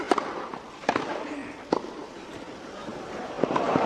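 Tennis ball struck by rackets in a serve and rally on grass: sharp pops roughly a second apart.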